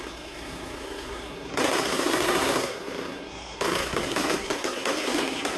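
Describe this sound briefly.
Percussion massage gun running against the gluteal and hamstring muscles: a steady motor hum with its head pulsing into the muscle.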